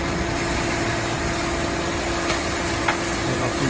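Electric blower running steadily with an even hum and the rush of air it forces into a charcoal forge. A single light click comes about three seconds in.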